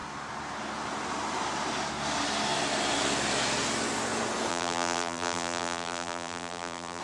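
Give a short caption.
Road traffic: cars passing one after another on a roadside, the tyre and engine noise swelling and fading as each goes by. Recorded through a budget feature phone's built-in microphone.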